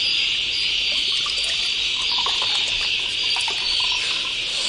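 Steady high-pitched chirring of insects, with faint sloshing of water in a plastic bucket and small handling ticks.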